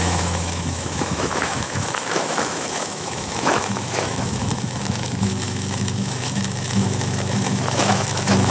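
Crackling and sizzling of a bone-in ribeye searing on a grill set directly over a charcoal chimney, with scattered pops as rendered fat drips onto the hot coals and flares up.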